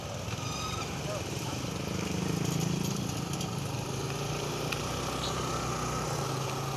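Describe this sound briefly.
Motorcycle engine running steadily while riding slowly in traffic, with road and wind noise.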